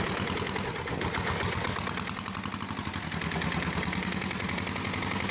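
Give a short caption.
Lombardini 325 cc air-cooled diesel engine in a converted 1973 Royal Enfield Bullet, running at idle with a steady rapid diesel knock.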